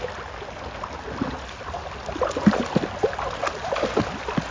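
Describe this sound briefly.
Shallow river running over stones.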